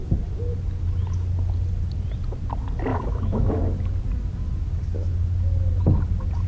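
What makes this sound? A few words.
kayak paddle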